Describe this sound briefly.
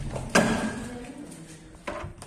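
A wooden door with a metal latch bolt being handled, making a few sharp knocks and clacks.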